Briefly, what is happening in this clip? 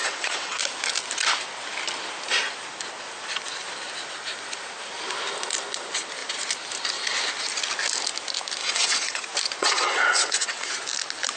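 Small dry twigs snapping and clicking and tinder crinkling as they are broken and packed by hand into a small metal woodgas stove.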